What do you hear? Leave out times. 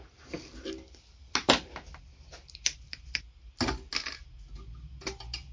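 Hand tools working on an old ship's lamp's metal housing: a screwdriver and pliers clicking and scraping against metal, with a few sharp knocks.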